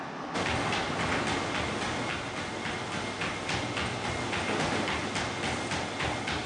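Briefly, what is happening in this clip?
Plastic-and-wire dog crate doors clattering, with a couple of brief high falling squeals.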